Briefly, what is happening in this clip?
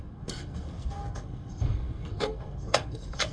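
Honda Little Cub's small single-cylinder four-stroke engine idling with a low steady rumble.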